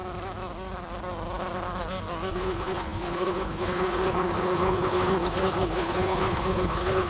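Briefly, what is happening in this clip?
A bee buzzing, its pitch wavering as it moves.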